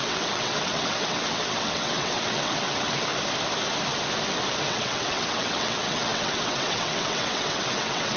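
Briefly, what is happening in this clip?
Mountain stream spilling over a low cascade into a rocky pool: a steady, unbroken rush of water.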